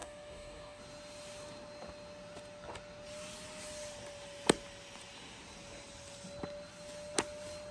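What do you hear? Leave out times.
Paperback book being handled and its pages turned.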